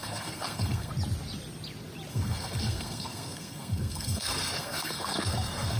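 Cast net being hauled by hand out of a pond, with water splashing and dripping off the mesh. A single sharp click about two-thirds of the way through is the loudest sound.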